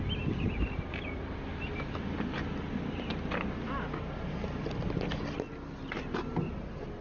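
A car door being opened and someone climbing into the seat, with a few light clicks and one sharp click about five seconds in, over a steady low rumble of a car and faint voices.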